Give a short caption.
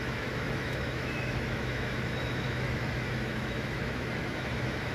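A steady low mechanical hum over an even rushing noise, unchanging.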